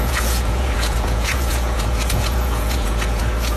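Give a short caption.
Soft handling noises as nitrile-gloved hands move and press a raw bone-in rib roast on a wooden cutting board, with about half a dozen light taps and rubs, over a steady low hum.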